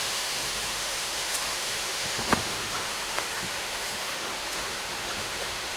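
Steady rushing of a waterfall, with a few short sharp snaps of footsteps on the path, the loudest a little under two and a half seconds in.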